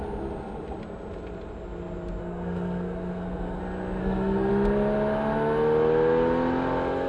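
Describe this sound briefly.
Porsche 981 Cayman S's 3.4-litre flat-six running through a Soul Performance aftermarket exhaust, accelerating.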